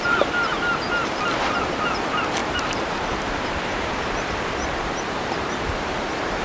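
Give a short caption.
A seabird calling from the cliffs below.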